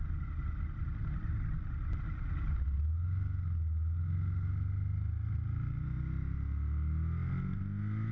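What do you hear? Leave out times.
2004 Aprilia Futura's V-twin engine heard from the tank while riding.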